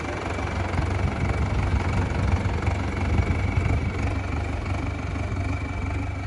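Sonalika tractor's diesel engine running steadily as the tractor is driven around a turn, a constant low rumble with a thin steady high whine over it.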